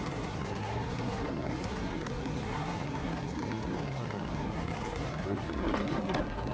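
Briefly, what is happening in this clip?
Small 50cc two-stroke motorbike engine running at a steady cruising speed under wind rushing over the on-board microphone.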